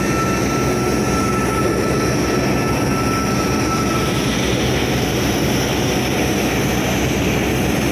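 Electric arc welding on a 2-inch pipe: the arc crackles and sizzles steadily as the electrode burns.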